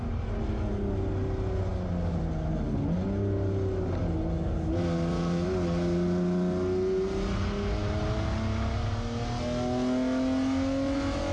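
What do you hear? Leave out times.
Onboard sound of a BMW E36 Spec3 race car's engine and exhaust under racing load, loud and raspy with its muffler blown.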